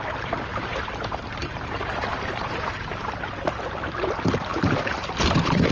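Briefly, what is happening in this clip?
Fast canal water rushing past and splashing against a small floating boat, heard close from the camera riding on it. It starts as a steady hiss.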